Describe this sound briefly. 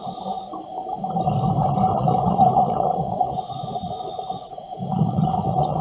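Scuba diver breathing through a regulator underwater.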